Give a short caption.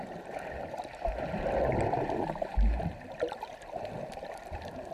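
Muffled underwater sound of a camera held beneath the surface while snorkeling: water gurgling and sloshing against the camera.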